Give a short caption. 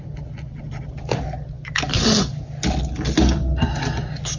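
Marker pens on paper.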